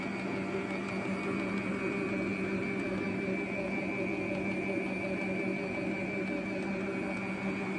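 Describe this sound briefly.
Daewoo planetary stand mixer's motor running steadily at speed while kneading bread dough.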